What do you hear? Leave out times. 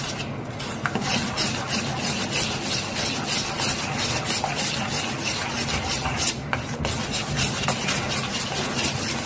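Malai (milk cream) mixed with cold water being beaten by hand in a stainless steel bowl, a rapid, continuous stirring with the utensil scraping and clinking against the metal. This is the churning stage that splits the cream into butter and water for making ghee.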